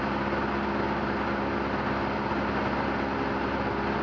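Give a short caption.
Single-engine light aircraft's piston engine and propeller running steadily at cruise power, heard from inside the cockpit as a constant, even drone.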